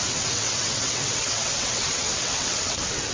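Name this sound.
sizzling food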